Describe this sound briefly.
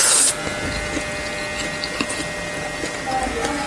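Eating sounds of a person taking rice with his fingers.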